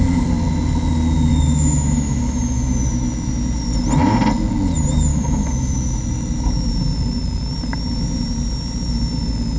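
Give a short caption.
Mazda MX-5 Cup race car heard from inside the cockpit, its engine running at low revs while the car rolls slowly.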